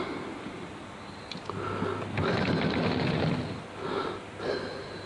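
Model railway wagons rolling quietly along the track, with a burst of rapid clicking about two and a half seconds in as the wheels run over rail joints. Soft breathy puffs come and go every second or so.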